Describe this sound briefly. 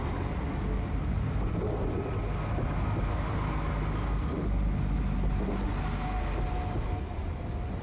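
Irish Rail train running close by: a steady, loud rumble with a faint whine over it.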